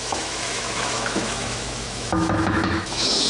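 Wine, butter and lemon sauce sizzling in a stainless steel skillet while a wooden spoon stirs and knocks against the pan, with a short, louder scrape about two seconds in.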